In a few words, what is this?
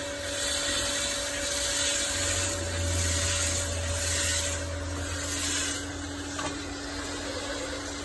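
water spray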